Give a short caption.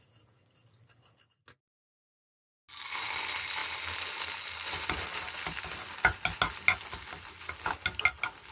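Chopsticks stirring shredded carrot, egg and starch in a glass mixing bowl: a rapid run of light clicks and taps against the glass. Later, carrot nests frying in oil in a nonstick pan give a steady sizzle, with chopsticks tapping the pan.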